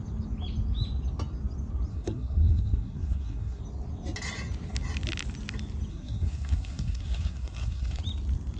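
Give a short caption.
Small birds chirping now and then over a low steady outdoor rumble.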